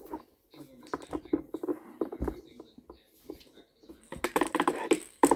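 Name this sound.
plastic parts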